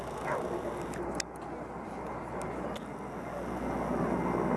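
Helicopter flying past at a distance: a steady low drone of rotor and engine that grows a little louder near the end.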